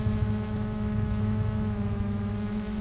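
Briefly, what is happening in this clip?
RC hexacopter's electric motors and propellers buzzing steadily in flight, heard up close from the craft itself, the pitch shifting slightly now and then.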